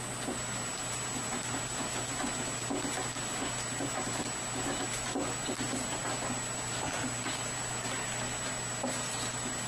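A Persian kitten's paws and a plastic wand toy tapping and scratching on a woven table mat: light, irregular pattering, busiest in the middle, with one sharper tap a little past halfway. A low steady hum runs underneath.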